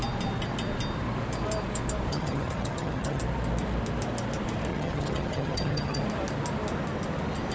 1, place des rencontres 26500 bourg-les-valence
10 March 2011, 16:04